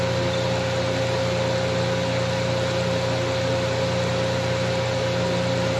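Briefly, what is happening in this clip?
A steady background hum and hiss with a constant mid-pitched tone, unchanging throughout: room or electrical noise, with no distinct events.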